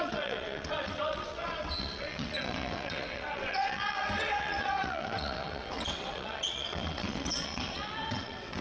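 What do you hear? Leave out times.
Players' shouts and calls echoing in a large sports hall during indoor ultimate frisbee play, with footfalls and short sharp knocks on the wooden court.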